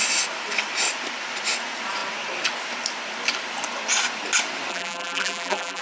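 Wooden chopsticks stirring and lifting instant ramen noodles in a bowl: an irregular string of short clicks, taps and wet rustles, with one sharper click about three-quarters of the way through.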